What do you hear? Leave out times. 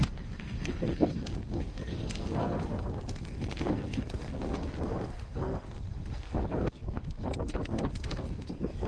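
A horse cantering on a sand arena surface.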